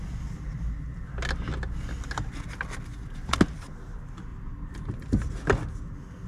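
A scattering of short, light clicks and knocks, as of small objects being handled, the loudest about three seconds in, over a steady low rumble.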